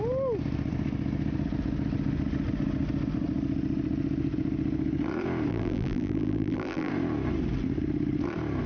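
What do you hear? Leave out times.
Ducati Panigale V2's 955 cc V-twin, fitted with a full titanium exhaust, idling steadily.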